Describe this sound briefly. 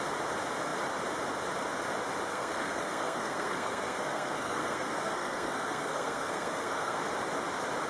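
Heavy tropical downpour: a steady, even hiss of rain falling on the street, grass and canal.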